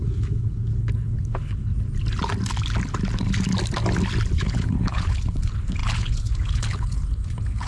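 Shallow water splashing and sloshing in crackly strokes that pick up about two seconds in, over a steady low rumble.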